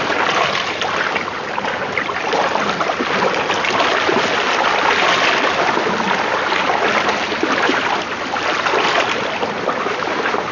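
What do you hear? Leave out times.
Small lake waves lapping and splashing against shoreline rocks: a steady wash of water that swells and eases irregularly.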